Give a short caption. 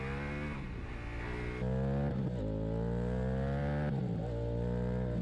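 Ducati Multistrada V4S's 1158 cc V4 engine breathing through a full Akrapovic exhaust system, accelerating hard through the gears: the revs climb in several pulls, each cut short by a gear change.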